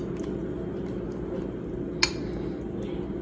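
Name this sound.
spoon and bowl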